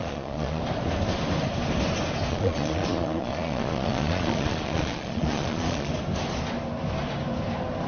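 Steady engine and road noise inside a moving city bus, with the body and windows rattling and clattering now and then.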